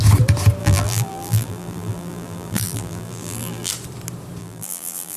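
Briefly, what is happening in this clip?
Hand leatherworking sounds: irregular knocks, rubs and scrapes of tools and leather against a work surface over a low steady hum.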